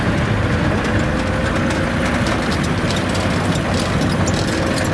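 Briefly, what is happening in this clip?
Engine and road noise inside the cabin of an old vehicle driving slowly over a rough dirt road: a steady low drone with a faint steady whine and many small clicks and rattles.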